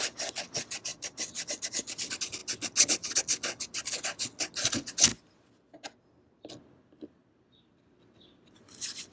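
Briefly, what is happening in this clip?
Sandpaper rubbed by hand in quick short back-and-forth strokes over the steel of a straight razor blade, scraping away grunge and rust. It goes in two runs of strokes.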